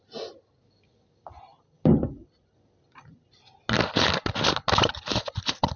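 A glass mug set down on a table with one sharp knock. About three and a half seconds in, a thin plastic water bottle crackles in rapid crinkles for about two seconds as it is gripped and its cap is twisted.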